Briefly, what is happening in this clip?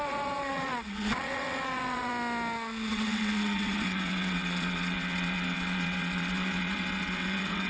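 Honda CB1000R's inline-four engine at racing revs, heard onboard: it pulls up through the gears with quick upshifts.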